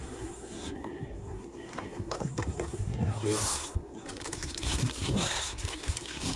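English bulldog sniffing and panting, its paws crunching and scuffing on gravel.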